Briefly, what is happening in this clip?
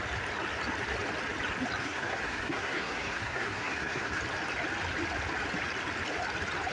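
Small, shallow woodland stream splashing over a rocky step: a steady rush of falling water.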